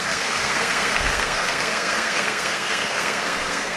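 Audience applauding faintly and steadily.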